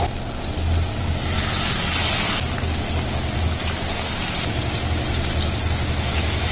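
Masala-coated fish pieces sizzling in hot oil in a frying pan: a steady sizzle that swells briefly about two seconds in.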